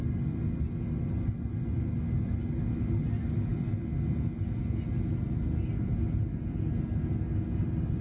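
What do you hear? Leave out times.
Airliner engines at takeoff power heard from inside the cabin: a loud, steady rumble with a steady hum, through the takeoff roll and liftoff.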